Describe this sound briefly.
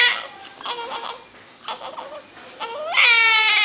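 Two-day-old newborn baby crying: four loud, high-pitched wails.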